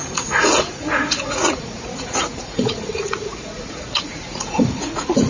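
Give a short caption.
A person eating noodles with his hands: a series of short, wet slurps of noodle strands and chewing mouth sounds.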